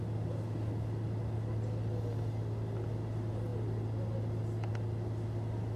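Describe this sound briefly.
Steady low hum and constant noise inside the passenger car of a Nishitetsu Tenjin-Ōmuta Line express train, with a few faint clicks.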